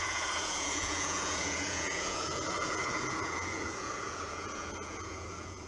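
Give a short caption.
A 16mm-scale live-steam garden railway locomotive and its coaches running past close by, with steam and wheel-on-rail noise.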